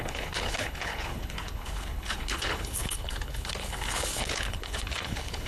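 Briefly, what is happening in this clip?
Rustling and crackling of a folded paper chart as it is unfolded and pressed flat onto a whiteboard, with a few light taps.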